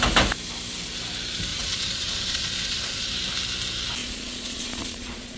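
Washed white rice sizzling as it toasts in hot avocado oil in a skillet, a steady frying hiss. It opens with a brief burst of scraping from stirring the rice.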